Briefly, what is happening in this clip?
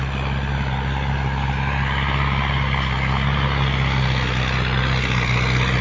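Tractor engine running steadily, growing louder as it draws near.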